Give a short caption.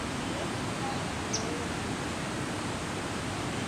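Steady rushing of flowing water.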